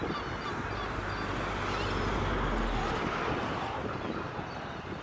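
A flock of gulls calling over and over, many short calls overlapping. Wind rumbles on the microphone, swelling through the middle and dropping away about two and a half seconds in.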